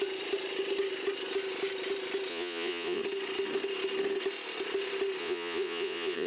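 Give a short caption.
Small air-cooled single-cylinder tractor engine running at a steady idle: a constant drone with a fast, uneven clatter of ticks over it.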